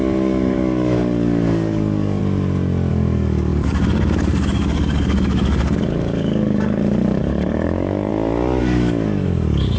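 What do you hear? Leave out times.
KTM RC 200's single-cylinder four-stroke engine running through an aftermarket SC Project exhaust while riding in traffic. The exhaust note keeps rising and falling with throttle and gear changes.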